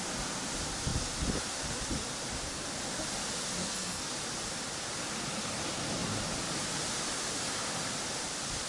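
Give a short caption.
Strong wind rushing steadily.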